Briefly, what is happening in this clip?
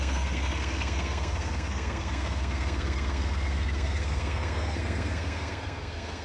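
British Rail Class 47 diesel locomotive working hard as it accelerates an 11-coach train away, its Sulzer twin-bank twelve-cylinder engine loud and deep.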